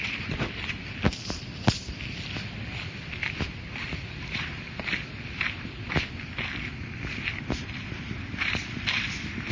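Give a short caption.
Rain hissing and tapping on an open umbrella as it is carried along, with scattered sharp drips.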